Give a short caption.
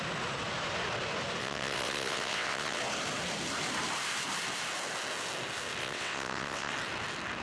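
Single-engine F-16 Fighting Falcon taking off in afterburner and climbing away.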